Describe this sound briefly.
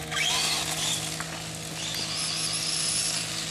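Traxxas Slash 4x4 RC truck with a Castle Sidewinder brushless motor driving on asphalt: the motor whines and the tyres hiss in several swells as the truck speeds up and passes.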